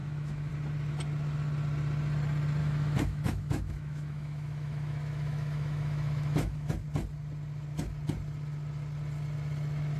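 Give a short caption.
An engine running steadily.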